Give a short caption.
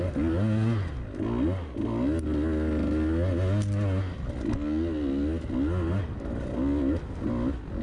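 Two-stroke Husqvarna enduro dirt bike engine being ridden off-road, revving up and down in quick surges as the throttle is worked.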